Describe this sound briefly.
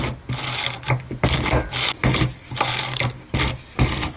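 Stanley Yankee 135A spiral ratchet screwdriver being pumped to drive a screw into wood: about a dozen quick, irregular mechanical strokes of the spiral shaft and ratchet.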